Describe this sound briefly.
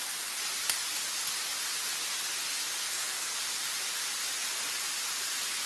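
Waterfall and stream rushing steadily, a dense even hiss.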